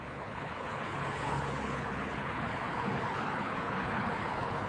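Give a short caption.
Street traffic: cars going by with a steady hiss of tyre and road noise.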